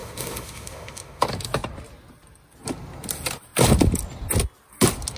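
Thuds and knocks of grocery items being set down and packed into a car's cargo space: a few scattered bumps, with the loudest ones about three and a half and four and a half seconds in.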